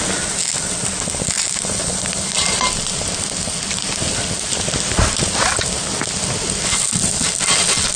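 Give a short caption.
Trout frying in a cast-iron pan over a wood campfire: steady sizzling with sharp crackles and pops from the fire.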